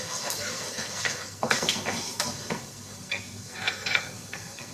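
Spatula scraping and stirring mustard seeds and lentils frying in oil in a nonstick wok, over a low steady sizzle. There are a few sharp scrapes about two seconds in, and lighter crackling after.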